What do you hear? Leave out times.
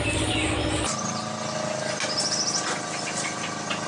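Light clicks of fingers and boiled jackfruit seeds against a steel plate as the seeds are mashed by hand, over a faint background with small bird chirps.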